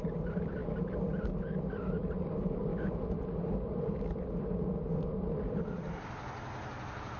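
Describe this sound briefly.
Steady low rumble of wind buffeting the microphone and tyre noise from a road bike riding along a street.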